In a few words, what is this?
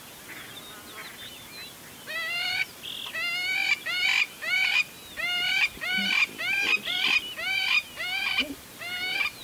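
animal call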